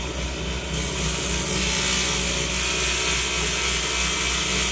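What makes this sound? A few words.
saw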